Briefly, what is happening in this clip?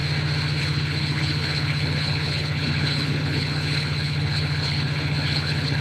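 Diesel passenger train's engine droning steadily with a constant low hum as the train runs along.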